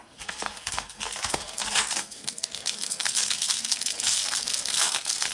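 Foil wrapper of a Topps Match Attax trading-card packet crinkling and tearing as it is handled and opened. The sound starts just after the beginning and is busiest and loudest in the second half.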